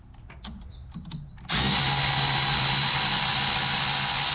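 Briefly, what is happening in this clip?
Power drill spinning a socket on an extension to back out an alternator's case bolts. It runs in three steady bursts.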